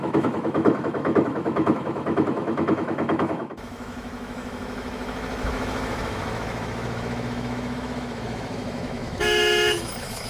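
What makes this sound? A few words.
vehicle engine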